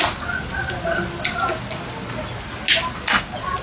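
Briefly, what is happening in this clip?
Wet, sharp smacking pops from a mouth sucking fingers clean and smacking lips while eating. They come one at a time at uneven gaps.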